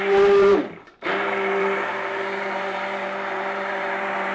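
Electric stick blender running in a large stainless steel pot of cold-process soap batter, a steady motor hum. It swells, cuts out for a moment about half a second in, then starts again and runs steadily.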